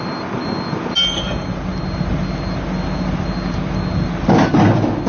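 A vehicle engine running steadily, with a louder rushing noise lasting about a second near the end.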